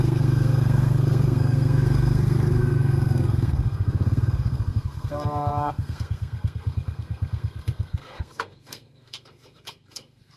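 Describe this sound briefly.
A small motorcycle engine running steadily.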